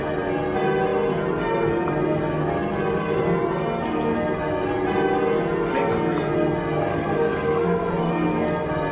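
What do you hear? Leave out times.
Bells ringing continuously, many overlapping ringing tones at a steady level.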